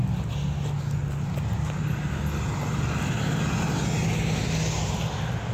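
A distant engine running, heard as a steady low drone, with a hiss that swells in the middle and eases off toward the end.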